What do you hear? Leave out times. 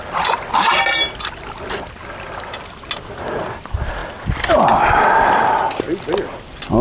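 Indistinct low voices, with scattered clicks and knocks and a brief rapid rattle from a steel foot trap and its chain being handled on a rebar drowning rod.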